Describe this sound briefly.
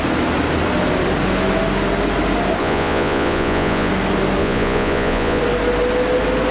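Scania K310UD double-decker bus on the move, heard from inside the passenger saloon: the rear-mounted Scania DC9 diesel and ZF Ecomat automatic gearbox running under steady road noise.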